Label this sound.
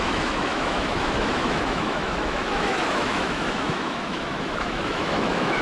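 ocean waves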